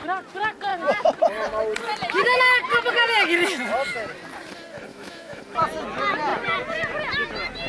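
Several high-pitched voices of players shouting and calling out during a football game on grass, in bursts with a lull about four and a half seconds in, and a sharp knock near the start.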